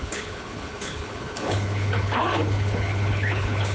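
A metal lathe is started up about halfway through, turning a chucked tractor wheel plate, and then runs with a steady low hum. There is a short, louder burst of sound just after it starts, and a few light clicks come before it.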